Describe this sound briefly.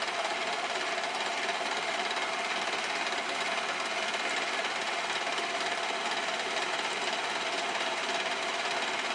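Lathe-mill combo machine running steadily, its spindle turning an end mill that takes a light cut through stacked sheet metal. A constant tone sits over a wide hiss and does not change.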